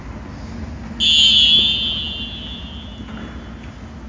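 A referee's whistle blown once about a second in, a short high blast that trails off over a couple of seconds. In volleyball this is the signal for the server to serve.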